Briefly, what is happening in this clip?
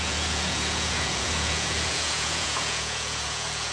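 Power saw cutting through wooden battens, running steadily.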